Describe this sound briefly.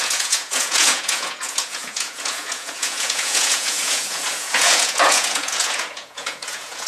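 Clear plastic bag crinkling and rustling in irregular spells as a foam model-plane fuselage is worked out of it, with a few sharper crackles.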